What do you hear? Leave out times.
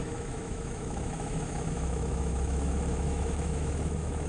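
Four-stroke racing kart engine heard onboard, running hard around the track.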